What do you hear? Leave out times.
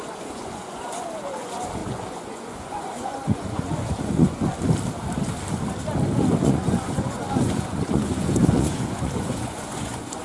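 Wind buffeting the microphone in uneven gusts, with faint, distant voices of people talking underneath.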